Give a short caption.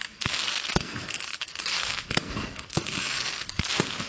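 Aerial fireworks display: shell bursts bang in quick, irregular succession over a dense, continuous crackle of white glitter stars.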